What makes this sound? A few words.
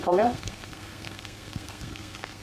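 crackle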